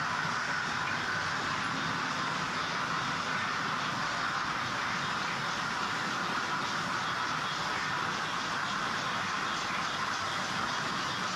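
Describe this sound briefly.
Märklin model trains running on the layout's metal track, a steady rolling whir and hiss that does not change.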